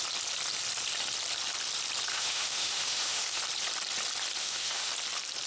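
Onions sizzling and crackling in a deep fryer of hot oil at about 350°F, just after the basket was lowered in. The crackle is dense and steady throughout.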